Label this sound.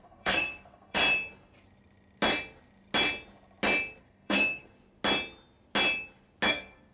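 hammer on anvil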